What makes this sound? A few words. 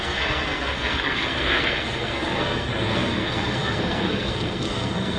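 jet aircraft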